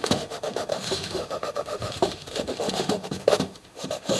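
Folded sandpaper rubbing in quick, irregular scratchy strokes over carved wood, lightly sanding out the marks left by a carbide burr.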